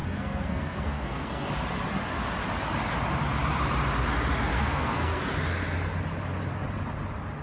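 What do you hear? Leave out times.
Street traffic: a steady low rumble.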